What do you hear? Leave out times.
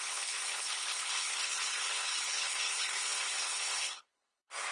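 Bench drill press running and boring holes in a wood block: a steady motor-and-cutting sound in two stretches, broken by a short gap. Before it, faint scratches and taps of a pencil and steel ruler marking out the wood.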